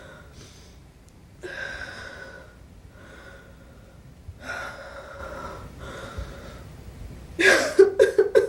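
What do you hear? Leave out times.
A woman sobbing in gasping bursts.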